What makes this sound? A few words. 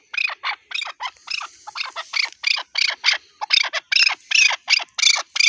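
chukar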